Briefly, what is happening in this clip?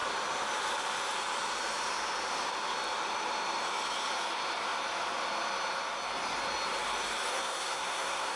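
Cordless drill spinning a scrubbing brush on a cloth car seat.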